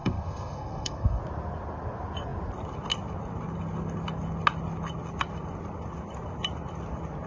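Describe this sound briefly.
White ceramic pestle grinding spice seeds in a ceramic mortar: scattered sharp clicks and scraping.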